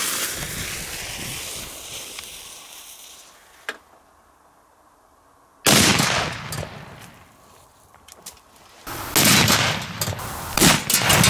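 A firecracker fuse hisses and sparks for about four seconds. Then a powerful Mr. Boom 2 firecracker goes off inside a steel ammunition box with a single loud, sharp bang about five and a half seconds in, blowing the box apart. Near the end comes a second stretch of loud bangs with a very sharp crack, which cuts off suddenly.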